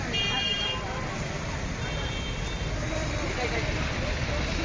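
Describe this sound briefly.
A police SUV's siren sounding a fast, repeating wail.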